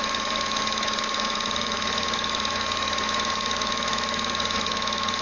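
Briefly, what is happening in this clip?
Home-movie film projector running: a steady mechanical whir with a thin, high, constant whine and a fast, even flutter.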